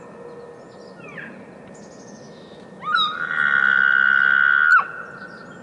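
Bull elk bugling in the rut. About three seconds in, one call climbs steeply into a high whistle, holds for about two seconds, then breaks off with a sharp drop.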